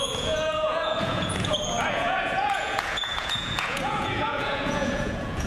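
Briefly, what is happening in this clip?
Game sound of an indoor basketball game: the ball bouncing on the hardwood floor and players' voices, shouts and calls echoing in the gymnasium.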